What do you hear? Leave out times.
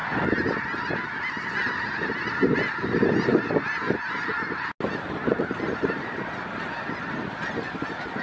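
A huge flock of snow geese calling, a dense, continuous din of many overlapping honks.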